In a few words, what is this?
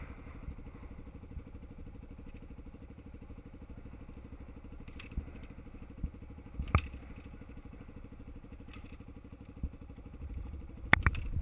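dirt bike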